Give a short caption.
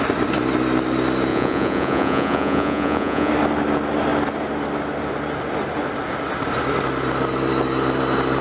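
BMW motorcycle engine running under way, with wind noise over the microphone.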